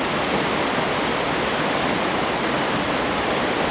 玉門關, 埔里鎮成功里 - River Sound
River Sound
Zoom H2n MS+XY